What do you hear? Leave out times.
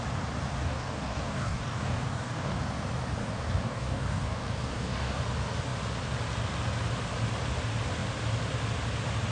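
Water fountain's tall jet falling and splashing into its round basin: a steady rushing hiss of water that grows steadily louder as it is approached.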